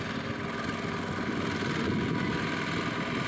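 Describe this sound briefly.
Single-cylinder diesel engines of two-wheel walking tractors running steadily while pulling loaded trailers.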